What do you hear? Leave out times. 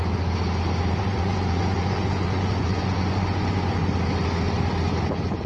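TCDD DE 22000 diesel-electric locomotive's engine running as it pulls slowly past along the platform.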